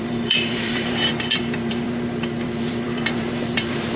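A few light metallic clicks and taps as a steel combination square is set against the carburetor to measure the float drop, the loudest about half a second in and another about a second later, with smaller ticks after. A faint steady hum runs underneath.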